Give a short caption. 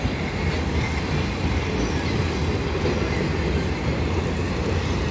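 Empty flatcars of a freight train rolling past, a steady rumble of steel wheels on the rails.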